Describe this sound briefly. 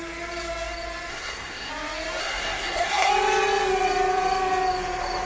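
DJI Mini 2 quadcopter's propellers whining as it climbs away after take-off.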